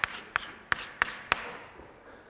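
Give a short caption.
Chalk writing letters on a blackboard.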